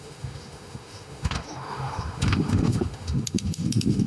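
Bicycle rattling and clinking as it rolls over the road, with a quick run of jangling metallic clicks about three seconds in, over a low rumble of wind and tyres.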